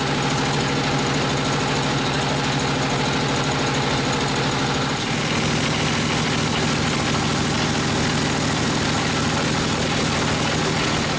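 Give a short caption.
Bandsaw mill running with a steady machine drone.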